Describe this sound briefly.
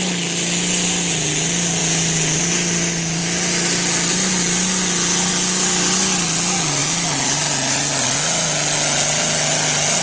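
Turbocharged diesel super farm tractor engine at full throttle pulling a weight-transfer sled, loud and steady with a slight wavering in pitch.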